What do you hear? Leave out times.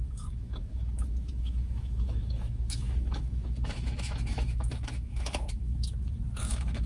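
Close-miked chewing of McDonald's french fries, with wet mouth sounds and frequent small crunches and clicks, over a steady low hum.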